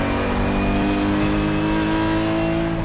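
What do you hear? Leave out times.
Porsche 996 GT3 Cup race car's flat-six engine at full throttle, heard from inside the cockpit, its pitch climbing steadily through the gears.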